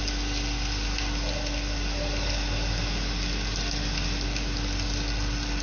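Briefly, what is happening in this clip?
Cabbage leaves sizzling and crackling on a hot sizzler plate over a gas burner, a steady hiss with scattered pops.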